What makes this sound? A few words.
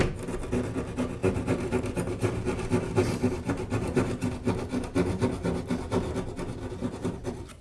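pad saw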